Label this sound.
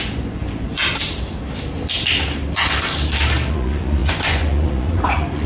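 pet carrier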